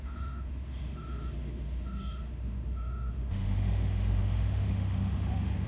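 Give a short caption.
Diesel engine of a wheel loader running and revving up several times, its pitch climbing with each push.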